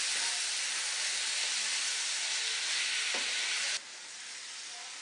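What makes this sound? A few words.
frying food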